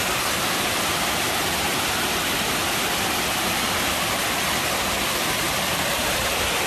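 Steady rush of water from a rocky forest stream and waterfall cascading over boulders.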